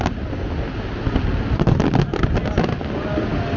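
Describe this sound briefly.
Fireworks going off: sharp bangs.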